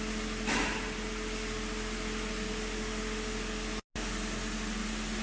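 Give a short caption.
Steady machine hum with a hiss over it, like a fan or air-conditioning unit running.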